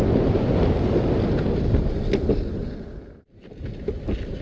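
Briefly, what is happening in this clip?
Steady rush of wind buffeting the microphone while moving fast, over the rumble of longboard wheels rolling down an asphalt path.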